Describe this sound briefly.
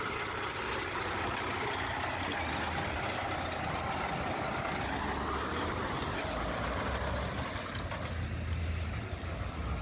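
Diesel log truck, running empty, driving past close by.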